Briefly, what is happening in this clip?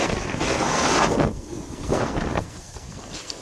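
Wind rushing over the microphone on a fast run down a groomed ski slope, with the hiss of edges sliding on packed snow.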